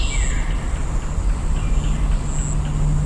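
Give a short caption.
Meadow ambience.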